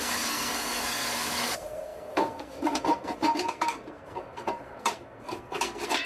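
Horizontal metal-cutting bandsaw sawing through a bent exhaust-tubing donut: a steady rasping whir that cuts off abruptly about one and a half seconds in. The separated pipe pieces then clink and ring briefly as they are handled.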